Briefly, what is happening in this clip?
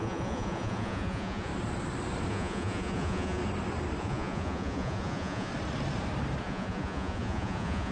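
Steady roar of busy road traffic as a double-decker bus pulls up to the stop.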